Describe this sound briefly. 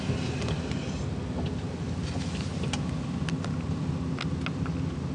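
Car driving slowly, heard from inside the cabin: a steady low engine and tyre rumble.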